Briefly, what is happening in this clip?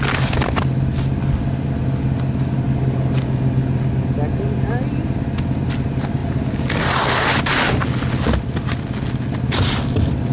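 Pneumatic roofing nailers firing as asphalt shingles are nailed down.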